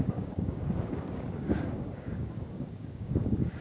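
Wind buffeting the camera microphone, an uneven low rush.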